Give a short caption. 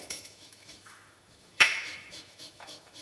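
Lemon being zested on a Microplane rasp over a stainless steel bowl: faint scraping.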